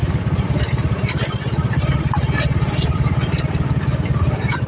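Old motorcycle engine running at low speed, a steady rapid low putter, with scattered clicks and knocks as the bike jolts over a rough dirt track.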